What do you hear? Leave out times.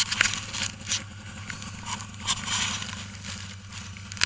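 Snowmobile engine idling with a steady hum.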